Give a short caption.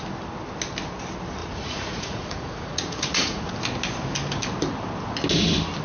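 Compressed air hissing through an air chuck into a side-by-side tire on a beadlock wheel, filling it to force the back bead out and seat it against a ratchet strap.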